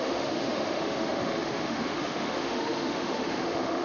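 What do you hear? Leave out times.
Several hot air balloon propane burners firing at once: a loud, steady rush of burning gas that holds without a break.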